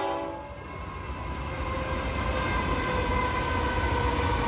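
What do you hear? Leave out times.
Diesel freight locomotives passing.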